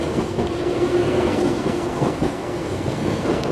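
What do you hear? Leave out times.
Tobu 9000 series ten-car electric train pulling away from a station platform.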